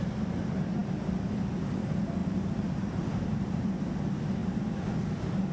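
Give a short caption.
EDRO DynaWash three-pocket end-loader washer-extractor running, a steady low mechanical hum and rumble that holds even throughout.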